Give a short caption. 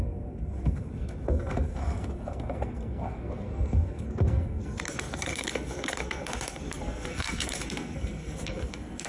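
Typing on a laptop keyboard.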